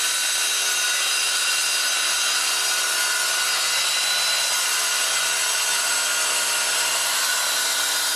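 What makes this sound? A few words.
circular saw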